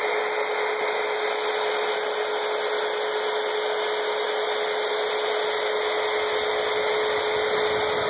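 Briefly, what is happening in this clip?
CNC-driven wood router spinning a 1/4-inch flat-end bit and cutting along the sheet at a 15 IPM feed, with a steady high whine over the hiss of the cut.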